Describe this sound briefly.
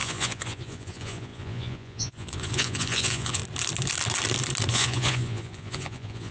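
Clear cellophane wrapping on packs of sticky-note tabs crinkling and tearing as it is handled and opened.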